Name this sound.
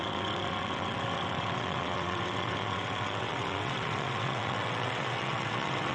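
tractor engine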